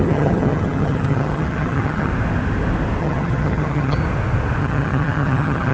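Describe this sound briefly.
Airbus A320 jet engines running at a distance as the airliner taxis and lines up on the runway, a steady jet noise.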